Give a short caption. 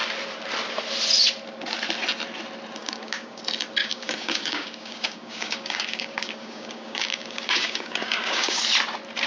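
Plastic shipping bag and foam wrap being pulled and handled.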